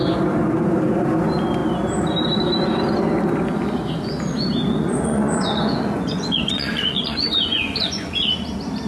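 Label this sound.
songbird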